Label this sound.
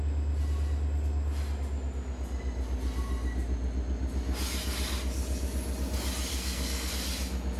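diesel locomotive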